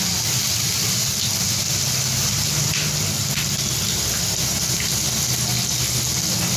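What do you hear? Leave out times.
Hot oil sizzling steadily in a kadai as tadka spices fry (cumin and mustard seeds, bay leaves, dried red chilli, green garlic and grated ginger), with a few sharp crackles and a low hum underneath.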